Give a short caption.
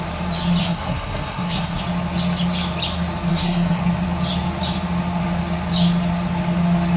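Underwater sound in a koi pond: a steady low hum with short, high chirps scattered irregularly through it.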